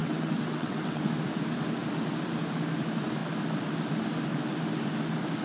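Steady low mechanical drone with a hiss that holds level and does not change.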